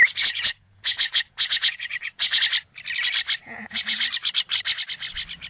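Young crested mynas giving harsh, rasping begging calls in rapid runs of pulses, with a short rising chirp just after the start.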